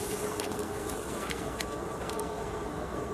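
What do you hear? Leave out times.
Muddy water splashing and sloshing as hands dig and grope in a shallow flooded field, with several sharper splashes, over a steady hum with one constant tone.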